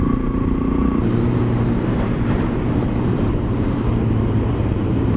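Suzuki DR650SE's single-cylinder engine running under way at cruising speed, with wind noise over the helmet microphone. The engine note drops a little about one and a half seconds in.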